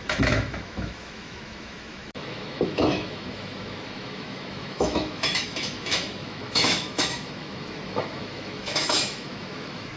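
Stainless-steel kitchenware being set down and arranged: a series of separate metal clinks and knocks, some on a hard countertop.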